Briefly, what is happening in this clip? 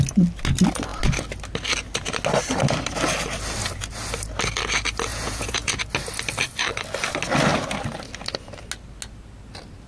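Metal chisel scraping through wet gravelly clay and knocking against rock while digging out embedded stones.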